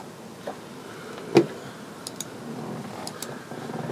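A quiet room with one sharp click about one and a half seconds in, then two quick pairs of faint high ticks.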